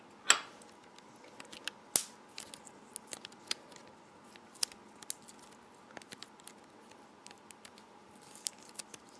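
Hands stretching and kneading a lump of thinking putty: quiet sticky squishing with scattered small clicks and snaps at irregular moments, the sharpest ones under half a second in and again about two seconds in.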